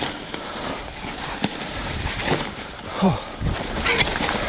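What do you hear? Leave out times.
Electric mountain bike ridden down a muddy, leaf-covered trail: tyres rolling through leaves and mud.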